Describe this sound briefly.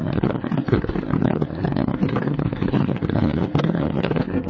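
Mountain bike descending a rough dirt and stone trail at speed: continuous tyre rumble and wind rush on the camera microphone, with dense rattling and clicks from the bike and stones.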